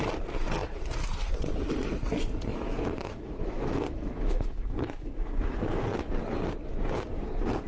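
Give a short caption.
Crushed ice being crunched and chewed, close-miked, with a metal spoon scraping and scooping through the ice in a glass bowl. A dense, constant stream of crisp crackling clicks.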